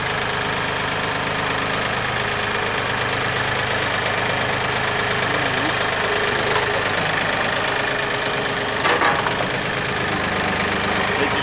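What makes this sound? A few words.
tractor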